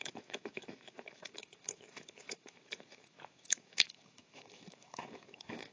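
Close-miked chewing of shortbread topped with chocolate cream: a run of crunches and wet mouth clicks, with two sharper crunches about three and a half seconds in.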